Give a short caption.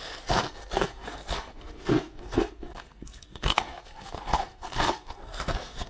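Frozen carbonate ice being bitten and chewed close to the microphone: a dense, continuous run of crisp crunching and crackling bites.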